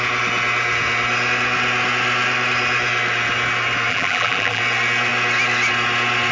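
Simson moped's single-cylinder two-stroke engine held at high, steady revs while its rear tyre spins on wet asphalt in a burnout.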